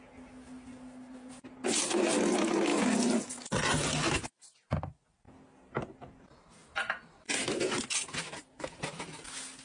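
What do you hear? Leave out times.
Handling clicks and knocks of plastic gadgets.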